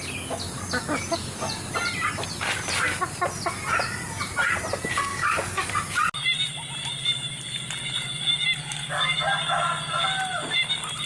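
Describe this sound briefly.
Chickens clucking and calling, many short calls overlapping.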